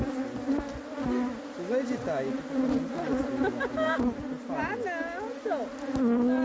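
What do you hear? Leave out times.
Swarm of honey bees buzzing in a steady drone around an open hive, with single bees flying close past and their pitch rising and falling. Occasional sharp knocks sound over the buzzing.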